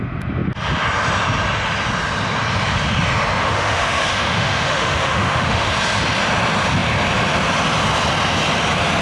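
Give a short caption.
Ryanair Boeing 737 jet engines running at high power on its takeoff roll: a loud, steady roar with a strong hiss.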